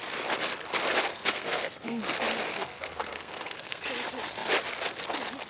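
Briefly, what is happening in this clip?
A plastic tarp crinkling and rustling under scuffling bodies, with many short crackles throughout and shouting voices now and then.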